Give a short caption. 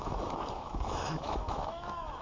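Trek Session 9.9 downhill mountain bike ridden fast down a dirt trail: a steady rush of tyres on loose dirt with the bike rattling and knocking over bumps.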